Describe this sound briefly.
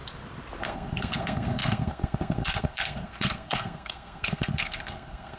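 Typing on a computer keyboard.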